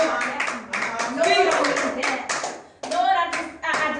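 Rhythmic hand clapping, about four claps a second, under a woman's excited preaching. The clapping stops briefly about three seconds in, then starts again.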